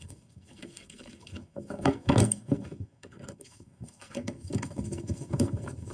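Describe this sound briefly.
Plastic saw handle and its screws being handled and fitted onto the steel hand saw blade on a wooden bench: rustling and scraping with scattered clicks and knocks.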